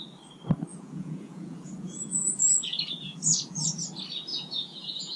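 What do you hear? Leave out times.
Small songbirds chirping and twittering in quick, high-pitched bursts, several calls overlapping in irregular clusters.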